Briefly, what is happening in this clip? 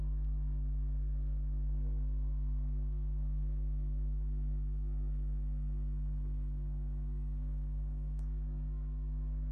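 A steady low electrical hum.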